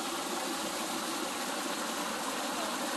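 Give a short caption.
Mountain stream water rushing and splashing over boulders in a small cascade, heard close up as a steady, unbroken rushing noise.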